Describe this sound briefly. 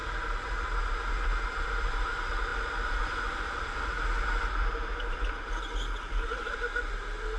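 Electric go-kart motor whining, its pitch rising again and again as the kart accelerates and dropping back between, over a steady low rumble of vibration and wind on an onboard microphone.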